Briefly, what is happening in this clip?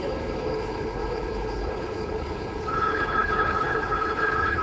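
WAP-7 electric locomotive standing with a steady low hum.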